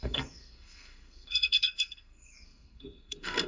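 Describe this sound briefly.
Metal clinks and knocks as a steel awning mounting bracket, bolts and nuts are handled against a roof rack and the van's roof. They come scattered.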